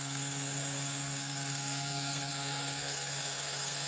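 Four small drone motors driving a shared shaft and spinning a helicopter propeller at a steady speed: an even, high-pitched motor whine with a steady hum underneath.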